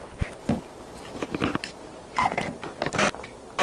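Hard plastic clicks and knocks as the BlendJet portable blender's lid is screwed onto the jar, then near the end its motor starts with a sudden steady whir, blending frozen blueberries and protein powder.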